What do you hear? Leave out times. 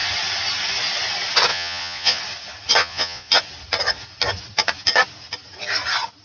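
Beef and onions sizzling in a frying pan while a metal spatula stirs them.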